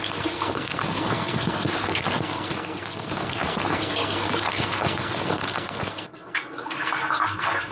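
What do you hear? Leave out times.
Water from a running Electrolux dishwasher's spray arms spraying and splashing over the dishes and racks, heard from inside the tub.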